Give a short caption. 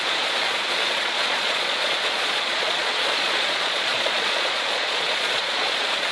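Small rocky forest stream running over rock in small cascades: a steady rushing of water, even in level, with no pauses.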